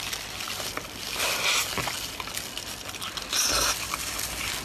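Close-up eating sounds of a person biting and chewing the meat off a garlic chicken wing: soft wet mouth noises, with one louder short burst about three and a half seconds in.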